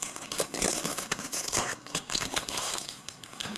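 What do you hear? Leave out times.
Foil wrappers of Bowman Sterling trading-card packs crinkling and tearing as they are handled and opened. The sound comes in two spells.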